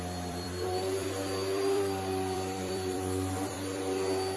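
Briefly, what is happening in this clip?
Airway Sanitizor Mark V vacuum cleaner running steadily as its powered beater-bar nozzle is pushed over carpet. The motor's hum holds, and its pitch shifts a little now and then.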